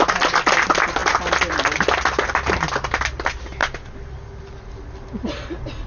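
Audience clapping, dense and lively at first, thinning out and dying away about four seconds in.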